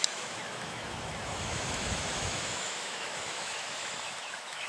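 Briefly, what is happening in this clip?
Shallow floodwater flowing and lapping over flooded grass, with small splashes from spawning river carp thrashing at the surface.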